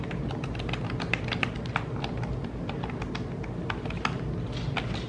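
Stiff cardstock recipe cards in a binder being flipped through one after another: an irregular run of light paper ticks and flaps.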